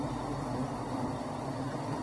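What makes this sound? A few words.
flies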